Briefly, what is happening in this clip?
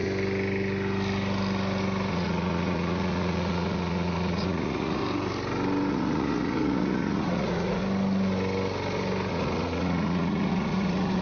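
Walk-behind gas lawn mower's small single-cylinder engine running at a steady speed as it mows through thick clumps of grassy plants, the pitch dipping briefly under load a couple of times.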